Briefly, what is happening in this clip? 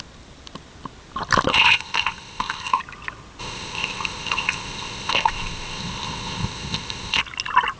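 Muffled underwater sound picked up by a waterproof camera held underwater.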